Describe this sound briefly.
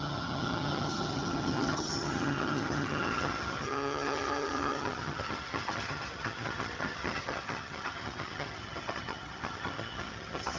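Diesel-hauled passenger train approaching and passing close by, with a loud steady rumble.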